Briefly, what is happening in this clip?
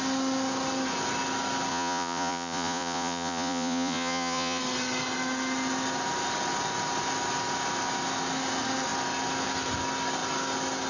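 Table-mounted router running at speed as its bit cuts along the edge of MDF panels: a steady motor whine that sags slightly in pitch as the bit takes up the cut.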